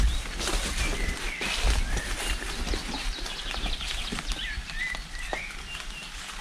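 Footsteps crunching and crackling on leaf litter and twigs, with a few short bird chirps in the background and low thumps near the start.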